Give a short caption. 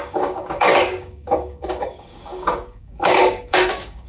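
Hand tool working at the seized fuel tap of a BSA C15's steel petrol tank: a run of irregular scraping, straining strokes of metal on metal.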